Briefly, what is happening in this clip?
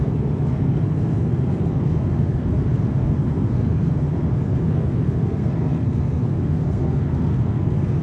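Steady low rumble of cabin noise inside a Boeing 777-300ER airliner, holding an even level throughout.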